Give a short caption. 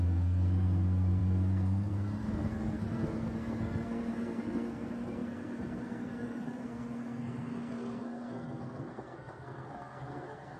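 Snowmobile running at steady cruising speed, its engine note holding mostly steady with a few shifts in pitch over a constant rushing noise from the track and the moving air.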